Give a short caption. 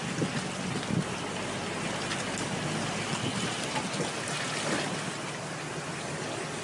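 Off-road 4x4 wading through a muddy creek crossing: its engine running at low revs under a steady rush and splash of water.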